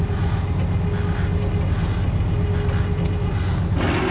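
Truck engine running steadily to drive the hydraulic crane, a low rumble under a steady hum. A hiss joins near the end.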